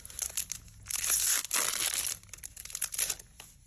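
Foil wrapper of a Magic: The Gathering set booster pack crinkling in the hands, then being torn open, loudest from about one to two seconds in, with lighter crinkles after.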